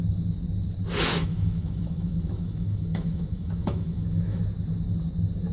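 A screwdriver working a thermostat terminal screw on an electric water heater and a wire being pulled free: one short scraping hiss about half a second in, then a couple of light clicks, over a steady low hum.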